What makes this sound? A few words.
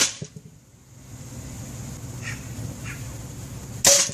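air rifle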